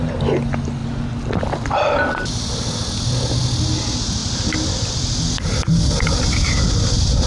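Eating sounds: chewing and a spoon clicking against a bowl a few times, with a short loud sound about one and a half seconds in. From that point a steady high hiss runs underneath.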